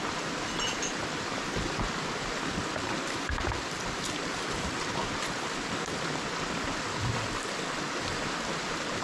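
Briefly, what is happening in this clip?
Flowing water running steadily.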